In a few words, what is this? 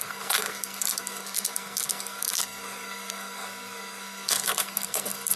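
hand tool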